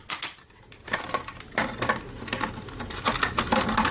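Clear plastic blister packaging clicking and crackling as a hard plastic phone case is pried out of it. Two sharp clicks open it, a brief pause follows, then a quick run of clicks and rustles.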